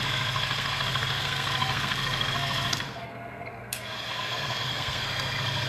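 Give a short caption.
3D-printed toy washing machine running: its small electric motor turns the drum through a belt, a steady mechanical hum with vibration.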